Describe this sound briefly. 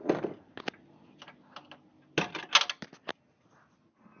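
Scattered sharp clicks, taps and knocks with some rustling, typical of handling and working around a van's interior, over a faint steady hum.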